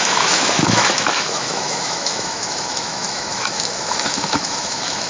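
Steady rain hissing on forest foliage, with a few sharp ticks scattered through it.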